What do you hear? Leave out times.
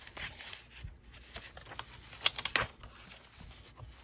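Paper rustling and crinkling as the pages and paper tags of a handmade junk journal are handled and turned.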